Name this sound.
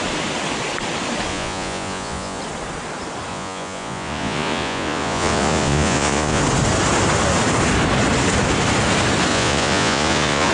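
ocean waves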